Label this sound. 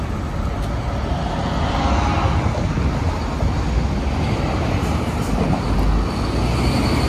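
vehicle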